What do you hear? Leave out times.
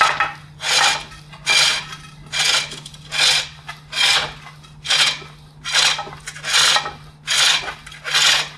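A hook tool cutting a wooden bowl blank on a foot-powered pole lathe: a rasping cut on each downstroke of the treadle.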